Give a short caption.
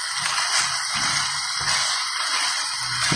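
Ground beef and diced potatoes sizzling in a pot: a steady, even hiss.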